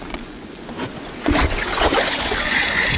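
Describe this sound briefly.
Water sloshing and splashing around a hooked pike being played close in.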